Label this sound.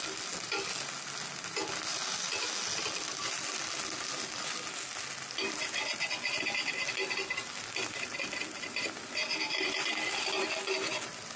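frying food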